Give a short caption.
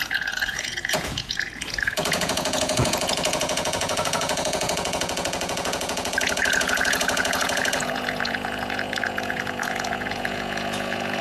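Bosch Tassimo pod machine running a milk capsule.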